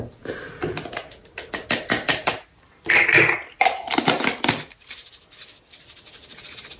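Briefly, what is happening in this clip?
Plastic glitter jars and a small measuring cup handled on a craft table.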